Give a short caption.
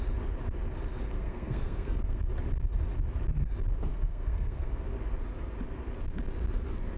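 Kulana tandem bicycle rolling along asphalt: a steady rumble of tyres on the road with light rattling from the bike, and wind buffeting the microphone.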